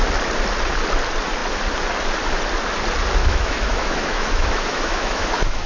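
Small stream trickling and splashing over rocks, a steady rush of water that drops away near the end.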